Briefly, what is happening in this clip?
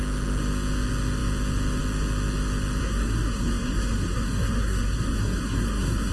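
Steady electrical mains hum with a hiss of line noise, unchanging throughout.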